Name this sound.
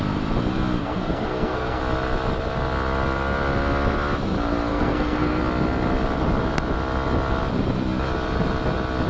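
motorcycle engine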